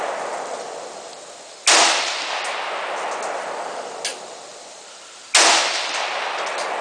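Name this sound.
rifle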